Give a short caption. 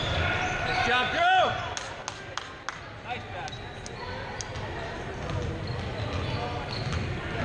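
A basketball bouncing on a hardwood gym floor amid the echoing voices of players and spectators.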